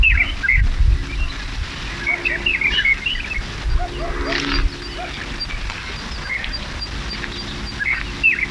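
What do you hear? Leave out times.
A flock of small birds chirping and twittering in a grove, in short bursts of calls that recur throughout.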